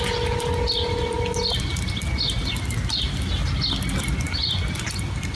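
A phone's ringback tone plays from the handset, stopping about one and a half seconds in and starting again at the very end, while a small bird chirps over and over, a short falling chirp a little more often than once a second, over a low background rumble.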